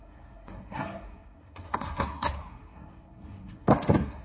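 Steel hammer tapping a 3/32 pin punch to drive a split roll pin out of a Ski-Doo QRS secondary clutch: a few light taps with a short metallic ring around two seconds in. Near the end comes a louder clatter as the hammer is set down on the workbench.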